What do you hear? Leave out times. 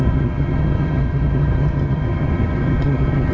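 Airbus A319 jet engines at takeoff thrust, heard from inside the cabin through the takeoff roll, liftoff and initial climb: a steady whine of several tones over a loud, constant rumble.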